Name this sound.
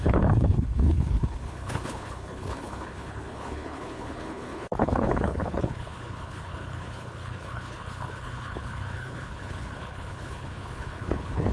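wind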